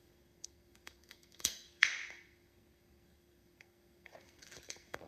Sound effects > Human sounds and actions
FOLYHand snap finger MPA FCS2
snap, chasquido